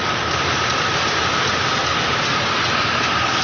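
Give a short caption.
Polyester thread reeling machines running, many spindles and large reels winding thread at once: a steady whir with a constant high whine throughout.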